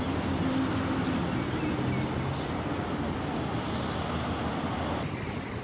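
Steady rumble of a motor vehicle engine running nearby, with a low hum, easing slightly about four and a half seconds in.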